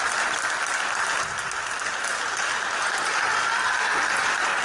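Spectators in a sports hall applauding: a dense, even patter of clapping.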